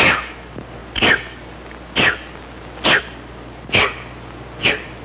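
A voice imitating a steam train with a breathy "ch" sound: six even puffs, a little under a second apart.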